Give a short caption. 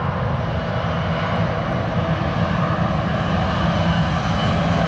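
Delta Boeing 757-200's twin jet engines at takeoff power during its takeoff roll on a wet runway. The engine noise is steady and grows gradually louder as the airliner approaches.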